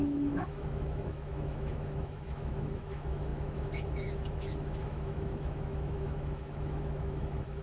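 Tugboat's diesel engines droning steadily, heard from the wheelhouse. A steady tone stops about half a second in, and a couple of faint short squeaks come around the middle.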